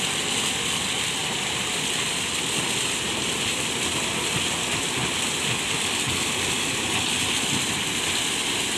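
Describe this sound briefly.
Water gushing steadily from a pipe and splashing into a muddy pool and over a gravel screen, a continuous even rush.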